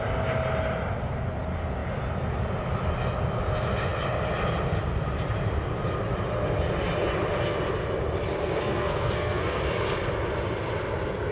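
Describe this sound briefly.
A United Boeing 777-300ER's twin GE90 turbofan engines on final approach to land: a steady jet rumble with an engine whine that slowly falls in pitch.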